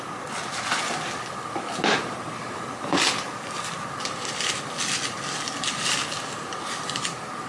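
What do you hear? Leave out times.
Paper wrapping crinkling and rustling as a pair of sunglasses is unwrapped from its small cardboard box.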